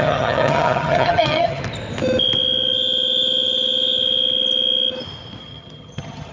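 Basketball hall's scoreboard buzzer sounding one steady, loud blast of about three seconds, starting about two seconds in: the buzzer ending the fourth quarter. Players' shouts come just before it.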